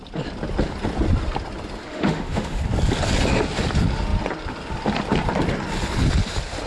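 Mountain bike riding down a rocky singletrack: uneven knocks and rattles from the tyres, suspension and frame over stones, with wind rushing on the microphone.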